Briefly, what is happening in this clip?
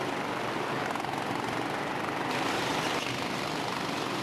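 Several go-kart engines running on an indoor track, a steady dense din with the pitch of passing karts sliding up and down now and then.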